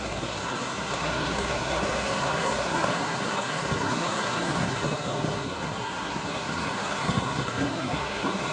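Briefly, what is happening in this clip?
Diesel engine of a Belarus 1000 4x4 tractor running steadily as the tractor tows a trailer slowly across a soft field.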